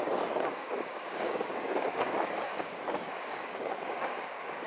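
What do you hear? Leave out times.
Swiss Bombardier CS300 (Airbus A220-300) airliner landing, its Pratt & Whitney PW1500G geared turbofans giving a steady rushing roar with a thin high whine slowly falling in pitch.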